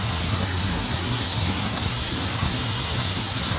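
Steady outdoor noise of wind through trees, a hiss over a low rumble, with no thunderclap or other distinct event.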